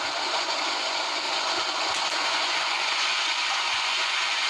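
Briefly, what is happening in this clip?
Broadway Limited HO-scale water tower's sound unit playing a steady rush of water, as if filling a locomotive tender through the lowered spout.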